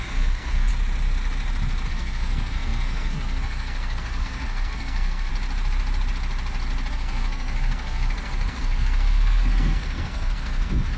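Heavy truck diesel engine running steadily, a deep rumble with a broad mechanical hum over it.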